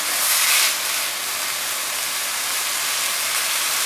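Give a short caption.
Shredded savoy cabbage, carrot and bean sprouts sizzling steadily in a hot wok while being stirred with a wooden spatula.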